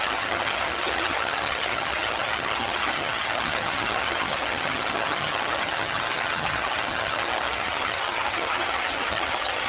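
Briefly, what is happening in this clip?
Shallow creek flowing over a bed of rocks and stones: a steady rush of running water.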